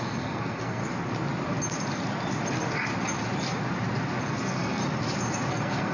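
Dogs playing, with a short high-pitched whine from a dog about three seconds in and a fainter one about five and a half seconds in, over a steady background hiss and light clicks.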